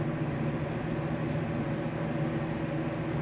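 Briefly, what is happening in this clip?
Steady low mechanical hum of a running machine.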